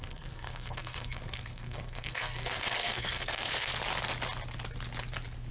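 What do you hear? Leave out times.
Thin clear plastic packaging bag crinkling as fingers work at it and pull it open.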